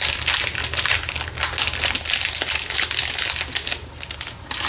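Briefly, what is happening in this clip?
A packet of bak kut teh herbs and spices being handled: continuous irregular crinkling and crackling.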